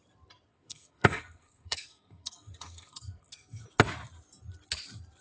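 A hand-held steel tool striking a boulder to split it: four sharp, ringing blows of metal on stone, coming unevenly, two close together and then two more a couple of seconds later.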